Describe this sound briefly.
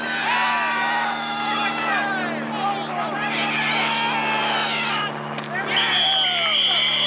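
Overlapping shouts and calls from football players and sideline spectators, with several long, drawn-out calls, as the offence lines up and runs a play.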